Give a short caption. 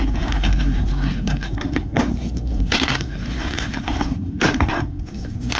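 Dyed gym chalk crushed and crumbled in bare hands: a steady dry crumbling with frequent, irregular sharp crunches as chunks break apart.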